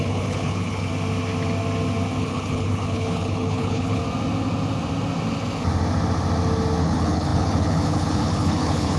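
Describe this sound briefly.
Heavy diesel engines running steadily: Tonly off-road dump trucks and a Hitachi long-arm excavator at work.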